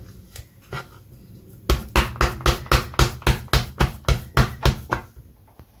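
A quick run of about a dozen sharp knocks, roughly four a second, starting about two seconds in and stopping about three seconds later, with a single fainter knock before and after.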